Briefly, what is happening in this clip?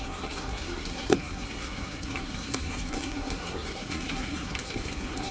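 Tap water running steadily into a sink.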